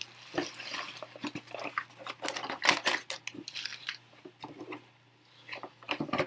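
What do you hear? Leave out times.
Trading-card box and pack wrappers being torn open and crinkled by hand: irregular crackling rustles and sharp clicks, on and off, with short pauses.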